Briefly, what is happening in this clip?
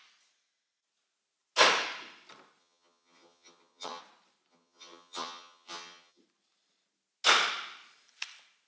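Hand pop-rivet gun setting rivets in a car hardtop's metal trim: a string of about seven sharp snaps as the rivet mandrels break, spaced irregularly.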